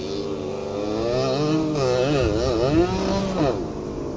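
Motorcycle engine revving on a dirt practice track, its pitch climbing and dropping, with a run of quick throttle blips from about two seconds in.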